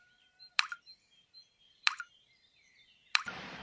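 Water dripping from an old metal tap into a basin: three drops plop about 1.3 seconds apart, each followed at once by a smaller second splash. A faint background hiss comes up just after the third drop.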